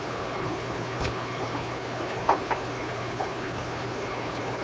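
Steady running and bubbling water of an aquarium sump, with air bubbling up through the algae scrubber's sliced airline. About two and a half seconds in come two sharp clicks close together, with a fainter one a second earlier.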